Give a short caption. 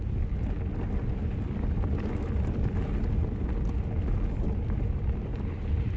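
Wind buffeting an action camera's microphone during a mountain bike ride, a continuous low rumble mixed with tyre and trail noise.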